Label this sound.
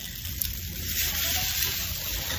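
paper napkin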